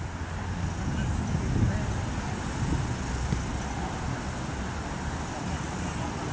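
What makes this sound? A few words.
traffic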